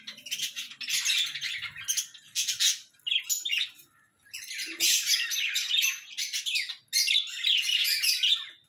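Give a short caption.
A flock of budgerigars chattering.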